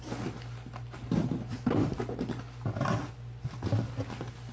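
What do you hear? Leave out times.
Groceries being handled in a cardboard box: plastic packets rustling and items shifting.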